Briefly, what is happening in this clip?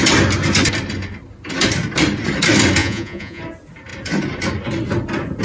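Twist-on plastic wire nuts being worked off the spliced wires of a fluorescent fixture's ballast, with irregular clicks and scraping of plastic and wire under the hands.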